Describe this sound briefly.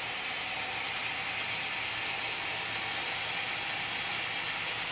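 Band sawmill blade cutting lengthwise through an acacia log, with the mill's motor running steadily under the hiss of the cut.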